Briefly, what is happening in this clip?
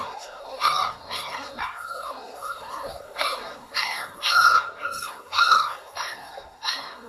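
Spanish Water Dog puppy barking and yipping in play.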